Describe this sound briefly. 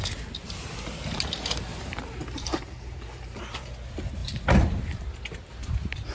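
Someone climbing out of a pickup truck: rustling and scattered clicks and knocks.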